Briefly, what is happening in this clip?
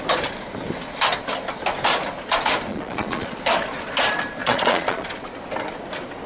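Narrow-gauge railway wagons rolling slowly past, their wheels clicking and knocking irregularly over the rail joints, the clicks often coming in pairs.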